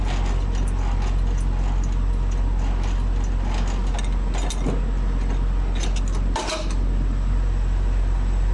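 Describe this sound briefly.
Semi-trailer landing gear being wound up by its hand crank.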